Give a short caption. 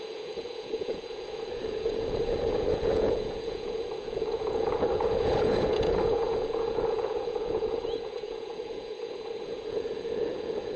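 Rushing wind and rain noise on an outdoor nest-camera microphone, swelling and fading in gusts with low rumbling buffets at the loudest moments.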